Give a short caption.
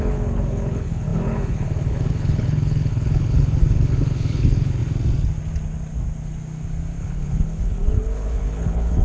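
Dune buggy engine idling with a steady low rumble.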